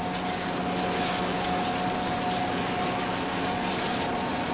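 High-pressure water hose spraying with a steady hiss over a constant machine hum, washing oil-bound road dirt off a bus body.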